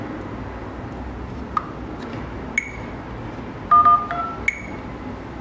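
Smartphone dialer keypad tones from a Haipai noble X3s: a few short sharp beeps and, about three and a half seconds in, two quick two-note dial tones as digits are tapped in on the touchscreen keypad.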